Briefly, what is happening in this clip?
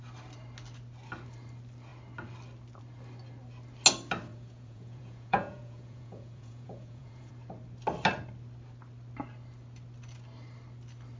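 Table knife scraping and clicking against a china plate while spreading butter on pancakes: scattered irregular clicks and scrapes.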